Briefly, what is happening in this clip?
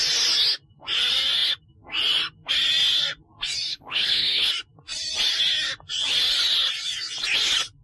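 Recorded calls of a chồn đèn, a small weasel-like Vietnamese carnivore.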